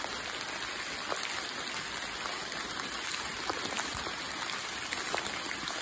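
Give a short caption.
Light rain falling on trees and leaf litter: a steady patter with many scattered, sharper single drops.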